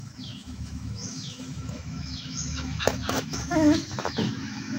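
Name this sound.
bird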